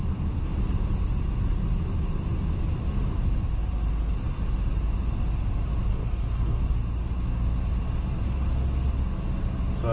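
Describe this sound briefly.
Car cabin noise at motorway speed: a steady low rumble of tyres on the road and the engine.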